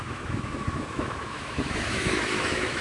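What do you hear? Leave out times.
Motorbike engine running while riding, with wind rushing over the microphone.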